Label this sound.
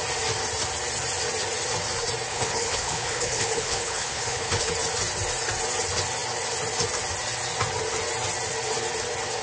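stand mixer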